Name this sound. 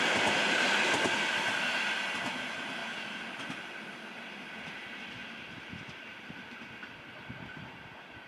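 passenger train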